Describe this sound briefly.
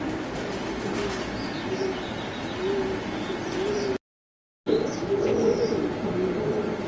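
Many domestic buchón pouter pigeons in a loft cooing continuously, their overlapping low coos running on without a break.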